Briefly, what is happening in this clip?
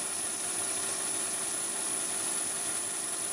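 Chinese mini lathe running steadily with a constant whine and gear hum while a left-hand carbide-insert tool cuts a 316 stainless steel bar.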